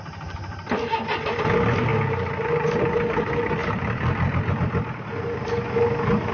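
JCB backhoe loader's diesel engine starting about half a second in, then running steadily with a regular beat.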